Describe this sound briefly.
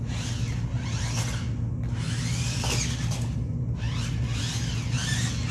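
The small electric drive motors of a 4WD RC stunt car whining in a high pitch that rises and falls as the car speeds up, slows and spins, cutting out briefly each time it stops.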